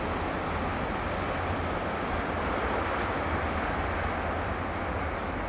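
A train running past at close range: a steady, loud rumble and rush of wheels on the rails, with a deep low hum underneath.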